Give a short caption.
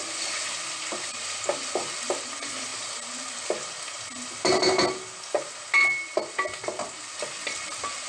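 Chopped onion and carrot sizzling in hot oil in a stainless steel pot, the soffritto frying, while a spoon stirs and knocks against the pot.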